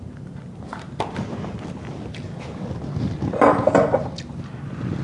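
Large glass jars being handled and set on a stone countertop: a few light knocks about a second in, then a louder cluster of clunks and clinks around three and a half to four seconds in.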